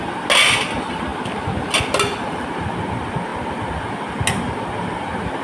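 Metal cookware clanking against a serving bowl as hot milk is poured over vermicelli and stirred with a steel spoon: one loud clank about half a second in, then lighter clinks about two seconds in and again near four and a half seconds, over a steady background hiss.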